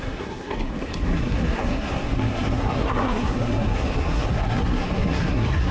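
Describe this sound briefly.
Wind rushing over a helmet or body-mounted GoPro's microphone during a fast downhill mountain-bike run on dirt, with scattered clicks and knocks from the bike over rough ground.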